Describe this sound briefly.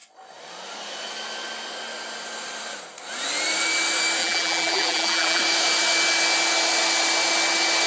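Hair dryer running, first at a lower speed.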